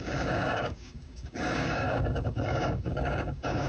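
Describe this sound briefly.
Sharpie fine-point marker drawing on paper: a run of short scratchy strokes with brief pauses between them, as lines are drawn and small areas are filled in.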